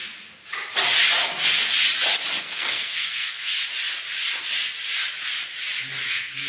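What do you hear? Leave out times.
Hand sanding of a false ceiling.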